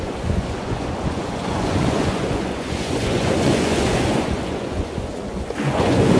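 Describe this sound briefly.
Wind buffeting the microphone over surf washing on the shore.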